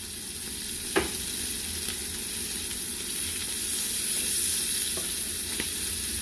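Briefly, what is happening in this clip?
Slices of queso de rancho frying in a little oil in a nonstick skillet: a steady sizzle. A few sharp knocks come as a spatula lifts the cheese out and a plate is set down.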